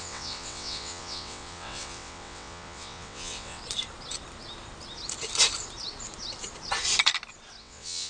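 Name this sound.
birds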